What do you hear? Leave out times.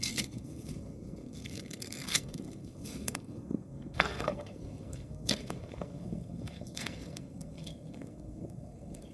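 Metal ladle stirring rice and vermicelli noodles in a pot of boiling water, with scattered sharp clinks and scrapes against the pot.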